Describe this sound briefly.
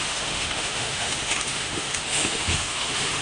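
Milkfish thrashing in a net being hauled up in shallow water: a steady patter of many small splashes.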